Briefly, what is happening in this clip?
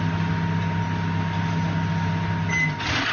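Microwave oven running with a steady hum while it heats a sachet of chili beef.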